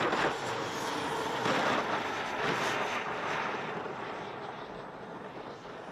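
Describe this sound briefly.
Small gas-turbine engines of large-scale RC model jets running with a steady rushing whine as the models come in to land.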